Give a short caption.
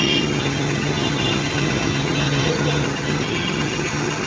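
Steady street traffic noise with vehicle horns honking.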